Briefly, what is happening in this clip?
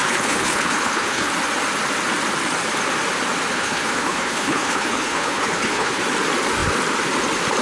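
Shallow river riffle: water rushing steadily over and between rocks.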